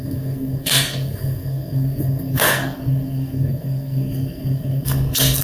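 Several short sharp clicks over a steady low hum: one about a second in, the loudest about two and a half seconds in, and a quick cluster near the end.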